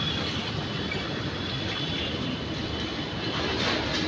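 An engine idling, a steady rumble with a fast, even pulse.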